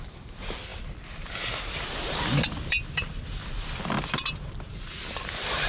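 Metal cookware being handled: a few sharp clinks about two and a half seconds in and a couple more a little past the middle, from a hot-sandwich maker and a small gas stove, over a soft background hiss.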